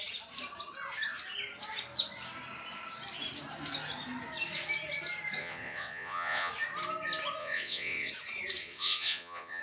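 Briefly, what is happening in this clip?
Caged cucak cungkok (blue-winged leafbirds) singing without a break: a fast, busy stream of chirps, quick trills and short whistles.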